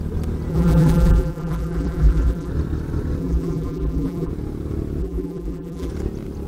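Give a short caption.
A low, steady engine hum.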